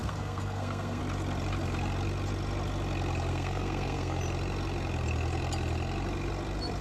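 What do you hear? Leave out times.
Diesel engine of a Komatsu D20P bulldozer running steadily.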